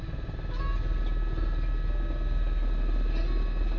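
Helicopter heard from inside the cabin during the landing approach. There is a heavy low rotor rumble under several steady high turbine whines, and it gets a little louder about a second in.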